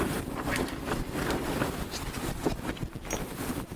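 Wind buffeting the microphone and water rushing along the hull of a sailboat heeled under sail in choppy water, with scattered rustles and knocks of clothing and gear rubbing the body-worn camera as the crewman moves.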